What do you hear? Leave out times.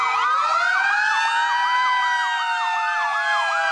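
Several police and fire engine sirens sounding at once, long rising and falling wails overlapping one another.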